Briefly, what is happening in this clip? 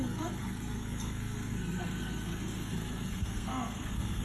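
Pickup truck engine idling steadily.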